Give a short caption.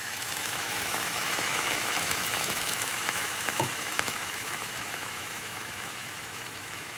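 Grated carrot, onion and tomato paste sizzling in a frying pan.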